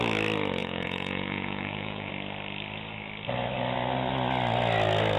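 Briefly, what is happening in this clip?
Dirt bike engine revving hard close by.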